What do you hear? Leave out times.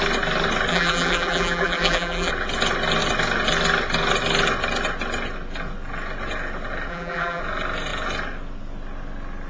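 Bedroom ceiling light fitting rattling and buzzing, shaken by a washing machine running in the flat upstairs, over a low machine drone carried through the ceiling.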